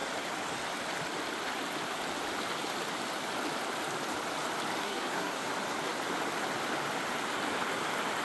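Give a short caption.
Shallow, rocky stream babbling as water runs through gaps in a low line of stacked stones and over riffles.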